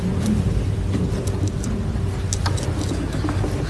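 A wooden chair being carried and set down on carpet, giving a few faint knocks over a steady low rumble of room noise.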